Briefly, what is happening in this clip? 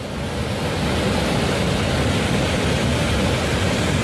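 Steady rush of a rocky mountain stream flowing below.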